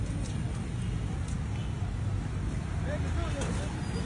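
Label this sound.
spoon and bowl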